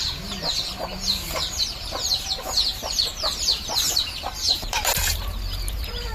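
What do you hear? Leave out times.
Chickens clucking.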